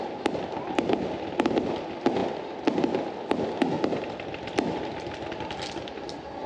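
Aerial fireworks shells bursting overhead, a sharp bang every half second or so with crackling between them. A louder burst comes near the end, and a steady tone starts just after it, dipping once in pitch.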